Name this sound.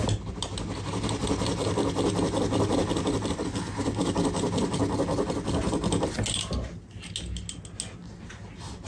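pencil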